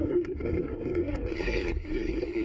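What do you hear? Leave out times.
BMX bike rolling over concrete ramps with wind buffeting the riding camera's microphone: a steady, wavering hum with scattered knocks.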